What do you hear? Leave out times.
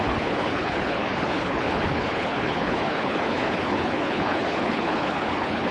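Steady, even rush of a fast, rocky mountain river, with no break or change in level.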